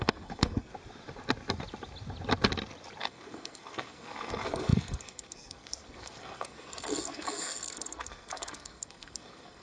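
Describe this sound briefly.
A carp thrashing and splashing at the water's surface, several separate bouts of splashing with quieter lapping water between them.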